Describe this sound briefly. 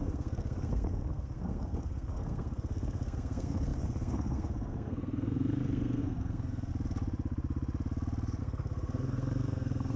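KTM dirt bike engine running while riding.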